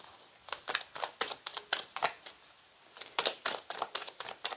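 A deck of tarot cards being shuffled by hand: a run of irregular, crisp card snaps and slaps, with a short lull about halfway through.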